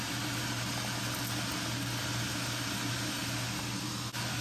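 Steady low hum of a running fan motor.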